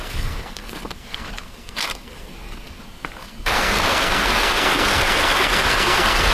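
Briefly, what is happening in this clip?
Creek water rushing over rocks.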